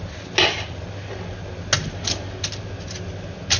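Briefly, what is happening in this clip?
Chef's knife slicing a tomato on a plastic cutting board: several scattered sharp knocks of the blade striking the board.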